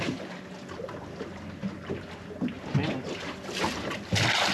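Small waves slapping against the side of a fishing boat's hull in short uneven knocks, with light wind on the microphone. A louder rushing splash comes near the end.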